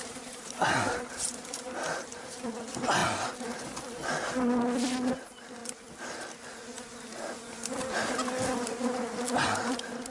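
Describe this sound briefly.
Bees buzzing in a steady hum close around the microphone as they swarm a climber who has disturbed their nest in the palm crown. Over the hum come repeated scraping and rustling strokes as a dull knife hacks at the coconut bunch and the palm fronds.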